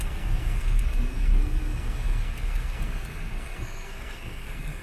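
Inside a car moving slowly in heavy rain: a low rumble of engine and road with a steady hiss of rain and wet tyres, growing quieter in the second half as the car slows behind the vehicle ahead.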